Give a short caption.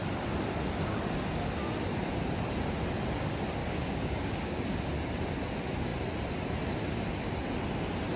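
Montmorency Falls: the steady rush of a large waterfall, loud and close.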